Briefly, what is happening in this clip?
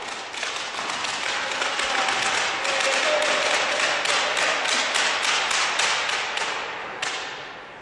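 Spectators clapping in an indoor hall after a point in a badminton match.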